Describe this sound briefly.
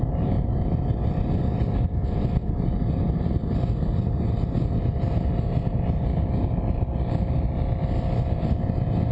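A vehicle engine running steadily at constant speed: a continuous drone whose pitch creeps up slightly.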